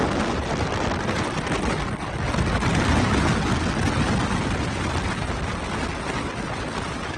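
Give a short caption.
A twin-turbo Ford Mustang and a BMW M3 Competition racing side by side at freeway speed, their engines under heavy wind and road noise from a car keeping pace. The sound swells a couple of times early.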